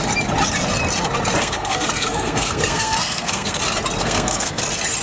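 Crawler bulldozer's diesel engine running steadily, with stones clattering as the blade pushes rock fill.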